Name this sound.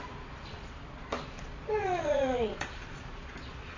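cutlery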